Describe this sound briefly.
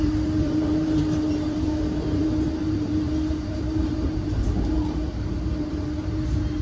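Amtrak passenger train running, heard from inside the coach as it slows into a station: a steady low rumble of wheels on rail.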